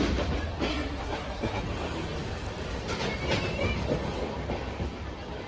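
Pathankot Express passenger train running along the track: a steady low rumble of the wheels with clickety-clack from the rail joints. A brief wavering high squeal comes about halfway through.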